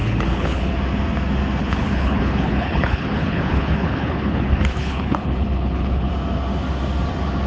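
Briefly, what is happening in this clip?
Engine and low rumble of an open-sided off-road vehicle driving along steadily.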